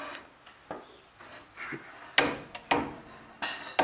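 Hammer blows on a car's front brake rotor, knocking it loose from the hub: faint clicks at first, then a run of sharp metal knocks from about halfway in, one with a brief ring.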